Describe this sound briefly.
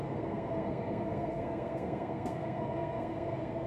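Alstom Metropolis C830 metro train running through a tunnel, heard from on board: a steady rumble of wheels on rail with a continuous droning hum.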